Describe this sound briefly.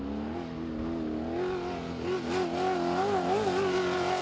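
Trophy trucks' V8 engines running hard as the trucks race past one at a time, several passes in a row. Each swells to a loud peak and fades away, its engine pitch dropping as it goes by, with the revs rising and falling in between.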